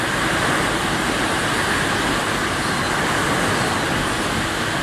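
Heavy tropical downpour driven by strong wind: a steady, even rush of rain and gusts.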